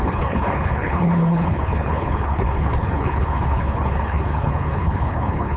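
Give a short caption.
Old pickup truck running, heard from inside the cab: a steady low engine and road rumble.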